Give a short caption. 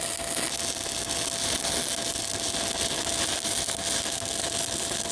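Stick-welding arc from a 1/8-inch 7018 electrode run at about 120 amps.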